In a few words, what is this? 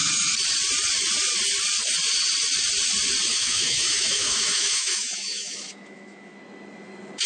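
circular saw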